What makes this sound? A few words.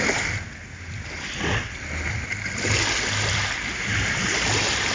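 waves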